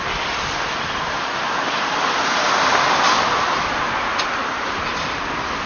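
Moving bus, with steady road and engine noise that swells a little about three seconds in. A short sharp click comes about four and a half seconds in.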